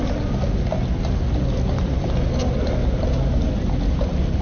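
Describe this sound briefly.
Steady watery hiss of rain and a wet street, with a few scattered sharp clops from a horse's hooves on the wet paving.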